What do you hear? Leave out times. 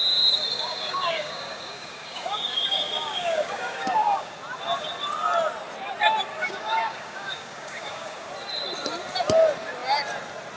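Wrestling arena: voices shouting and calling from coaches and spectators.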